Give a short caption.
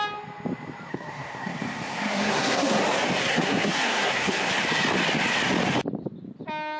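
Several trains passing at speed, each sounding its horn.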